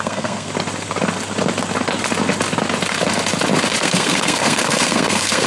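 Three horses galloping through wet mud: a rapid, irregular run of hoofbeats that grows louder as the horses come closer.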